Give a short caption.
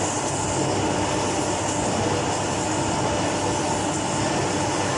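1980 Electrolux 345 cylinder vacuum cleaner running, its suction motor giving a steady, unchanging rush of air.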